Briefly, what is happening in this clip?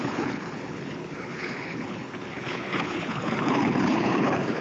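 Wind rushing on the microphone, with distant voices of people on the slope.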